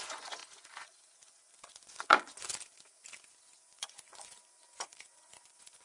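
Scattered light knocks and rattles of gear being handled around a small boat, with one sharp knock about two seconds in.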